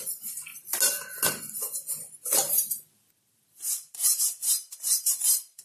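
A steel spoon working flour through a stainless-steel mesh sieve: a few sharp metal clinks against the sieve, then about halfway through a steady rasping scrape of the spoon over the mesh, about three strokes a second.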